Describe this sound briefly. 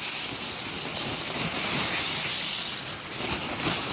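Snow sliding off a tent's fabric in a long hiss.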